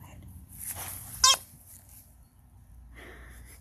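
Noise-making toy dog ball giving one short, wavering squeal about one and a half seconds in as it is moved.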